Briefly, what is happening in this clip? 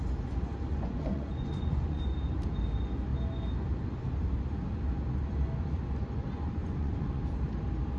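Hong Kong double-decker tram running on street tracks: a steady low rumble of wheels and running gear.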